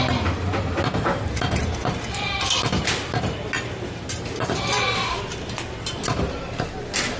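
A butcher's knife chopping goat meat on a wooden log block: sharp knocks at an irregular pace, about one or two a second, as the blade cuts through and strikes the wood.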